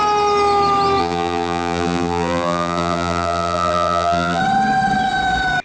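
Fire engine siren sounding over a low engine rumble: the tone sags slowly for about two seconds, then rises and wavers. It cuts off suddenly near the end.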